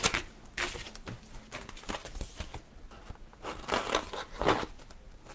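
Scissors cutting through thin cereal-box card in short, irregular snips.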